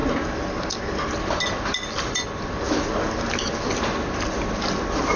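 Metal spoon clinking and scraping against a bowl while eating, a few short sharp clinks spread through.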